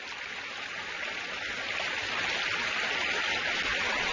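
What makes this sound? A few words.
noise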